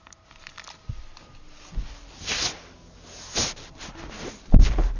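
Rustling and handling noises, with two brief swishes, then a heavy low thump about five seconds in.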